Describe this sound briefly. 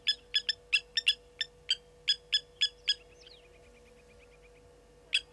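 Blacksmith lapwings giving their metallic 'tink-tink' alarm calls.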